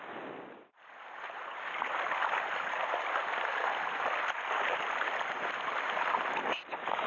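Sea water lapping and sloshing against shore rocks, a steady wash with small splashes through it. It cuts out briefly about half a second in, then comes back and holds steady.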